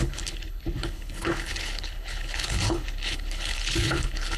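Fresh spinach leaves being handled and torn, crinkling, with three sharp knocks about a second and a half apart, the first the loudest.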